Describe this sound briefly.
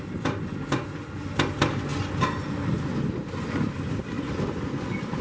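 Demolition excavators working on a reinforced-concrete building frame.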